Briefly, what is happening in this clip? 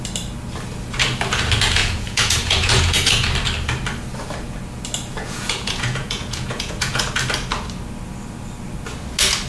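Typing on a computer keyboard in quick runs of keystrokes while entering values into form fields.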